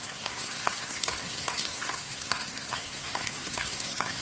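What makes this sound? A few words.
rain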